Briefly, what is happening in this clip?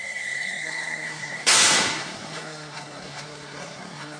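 Simulated incoming mortar round.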